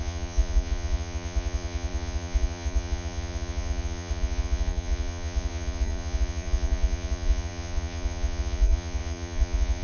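Steady electrical mains hum, low and constant, with a thin high-pitched whine on top.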